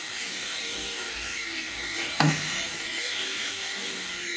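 Small remote-control helicopter's electric motor and rotors whirring steadily, the pitch rising and falling slightly with the throttle, with a single short knock about two and a half seconds in.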